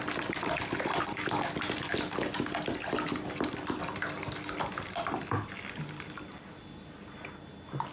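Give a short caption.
Water glugging and splashing out of an upturned plastic water bottle into a bowl of foamy dish-soap paste, diluting it into liquid dish soap.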